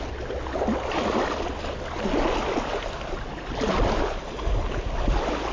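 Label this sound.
waves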